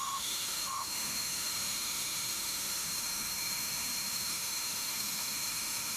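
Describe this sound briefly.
CNC mill's spindle and 8 mm end mill cutting a slot in aluminum plate, with a steady hiss from the air-mist coolant sprayer.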